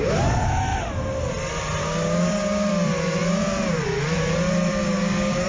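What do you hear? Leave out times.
5-inch FPV quadcopter's brushless motors (XING E-Pro 1800kv) and propellers whining in flight, the pitch rising and falling constantly with throttle.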